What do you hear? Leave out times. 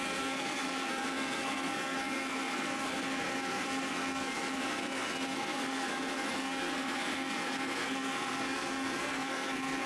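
Mori Seiki NVX5100 vertical machining center's spindle running at speed: a steady mechanical whine made of several fixed tones, which sounds great, with no sign of trouble.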